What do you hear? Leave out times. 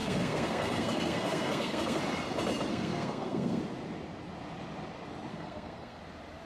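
Container freight train passing at speed, its wheels clattering in a rapid rhythm over the rail joints.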